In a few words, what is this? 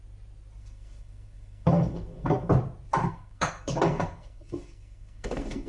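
walnuts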